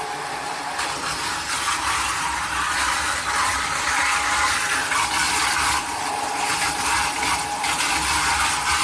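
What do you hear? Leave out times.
Electric agitator of a stainless steel mixing tank running, a steady whine over a rushing noise.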